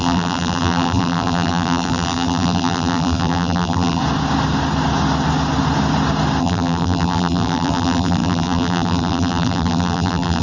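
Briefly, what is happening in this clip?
New Holland CSX 7050 combine harvester running steadily while harvesting: a continuous engine drone with the rush of the threshing machinery.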